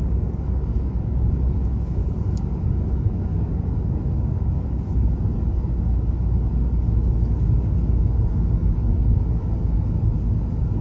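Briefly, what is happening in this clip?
Steady low rumble of a car driving on a paved road, heard from inside the cabin.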